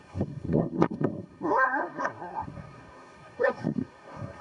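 A husky and a black German shepherd play-fighting and vocalising: low, rough growling with a few high, rising-and-falling yips.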